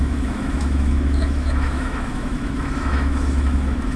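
Harbour passenger ferry's engines running steadily under way, a loud, even low drone.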